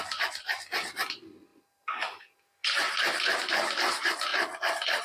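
Bottle gourd being grated on a hand grater into a steel bowl: quick rasping strokes, about five a second, with a pause in the middle before a steady run of strokes.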